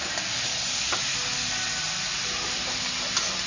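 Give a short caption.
Mixed vegetables and masala paste sizzling in hot oil in a kadhai as they are stirred with a metal spatula.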